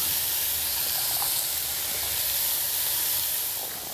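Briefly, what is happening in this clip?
Diced onions hitting hot fat in a stainless-steel pot.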